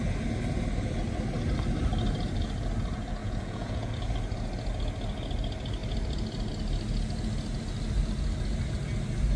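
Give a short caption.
Classic Chevy C10 pickup trucks' engines running steadily at idle.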